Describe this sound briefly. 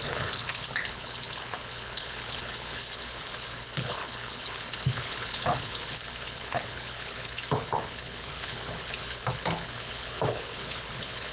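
Sliced onions sizzling in hot oil in a nonstick wok, with a steady hiss. A wooden spoon scrapes and taps against the pan as the lightly golden onions are lifted out.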